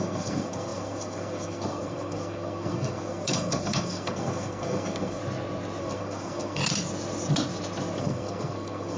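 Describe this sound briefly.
Chuck key working the jaw screws of a four-jaw lathe chuck as each jaw is nipped up in turn, while the chuck is turned by hand.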